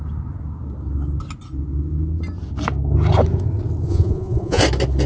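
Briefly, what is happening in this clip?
Scattered small clicks and knocks of a lemon being handled and cut on a plastic cutting board.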